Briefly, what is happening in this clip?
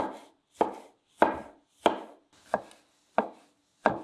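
Chef's knife on a wooden cutting board. First come two heavy thumps as garlic cloves are smashed under the flat of the blade.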